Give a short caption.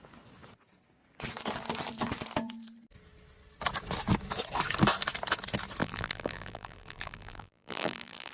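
A car tyre rolling over and crushing small objects, plastic toys among them.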